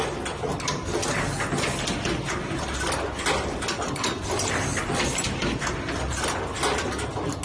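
Automatic power-cord plug insertion and crimping machine running: a steady mechanical hum overlaid with rapid, irregular clicks and clacks from its moving tooling, several a second.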